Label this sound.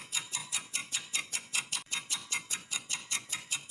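clock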